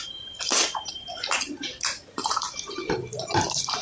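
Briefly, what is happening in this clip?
Close-miked eating sounds.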